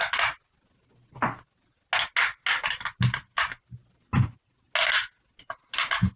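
Batteries being pressed into the plastic battery compartment of a TI-82 graphing calculator: an irregular string of clicks and light knocks as they seat against the spring contacts and rattle in the case.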